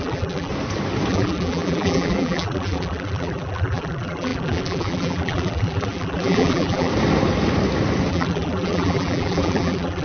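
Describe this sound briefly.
Steady, heavy rain.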